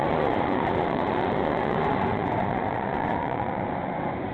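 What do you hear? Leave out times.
Pack of enduro stock cars running at speed, engines loud as they pass close by.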